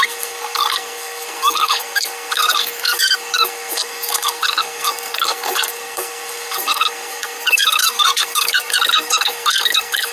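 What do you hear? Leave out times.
Irregular short squeaks of nitrile-gloved hands and flexible plastic cups rubbing against each other as acrylic paint is poured from cup to cup, with a faint steady hum underneath.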